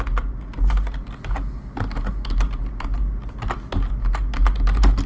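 Typing on a computer keyboard: quick, irregular key clicks in short runs with brief pauses, over a low steady hum.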